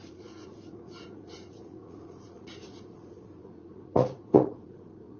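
Gloved hands stirring and rubbing loose soil in a plastic basin, with soft gritty scrapes about twice a second over a low steady hum. A little past halfway through come two loud, sharp knocks half a second apart.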